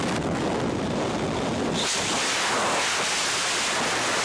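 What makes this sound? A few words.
wind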